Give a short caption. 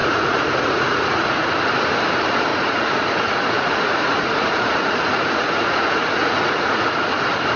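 Heavy rain falling steadily: a loud, even hiss with no letup.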